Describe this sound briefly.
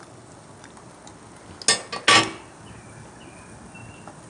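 A metal utensil knocking against a small metal cooking pot while stirring shoots in boiling water: about five sharp clacks spread out.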